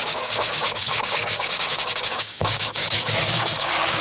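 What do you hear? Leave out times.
Thin paintbrush rubbing paint onto paper: faint, continuous scratchy strokes.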